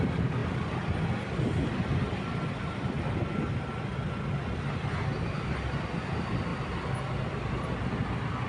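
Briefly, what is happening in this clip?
Motorcycle riding through road traffic: steady engine and road noise.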